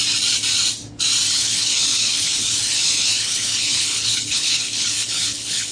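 Aerosol cooking spray hissing from the can as it greases a metal cake pan: a short spray, a brief stop about a second in, then one long steady spray that trails off near the end.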